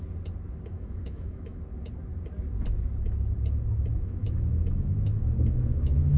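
Turn-signal indicator ticking about two and a half times a second inside a Waymo Jaguar I-Pace waiting to turn left. From about two and a half seconds in, a low rumble of road and tyre noise rises as the car pulls away into the turn.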